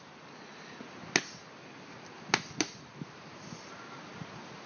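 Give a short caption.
Boxing gloves punching focus mitts.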